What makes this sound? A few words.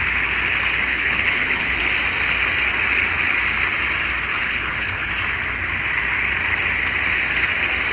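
toy train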